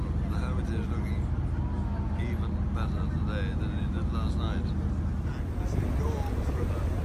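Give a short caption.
Steady low rumble of wind on the microphone and a tour boat's engine on an open top deck, with passengers talking in the background.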